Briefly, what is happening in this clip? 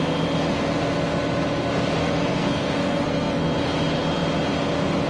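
Heavy diesel engines of a ready-mix concrete truck and a truck-mounted concrete boom pump running steadily, at an even level.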